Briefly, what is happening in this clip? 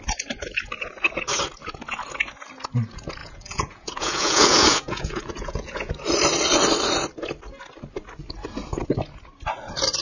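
Close-miked eating sounds: wet chewing and mouth smacks.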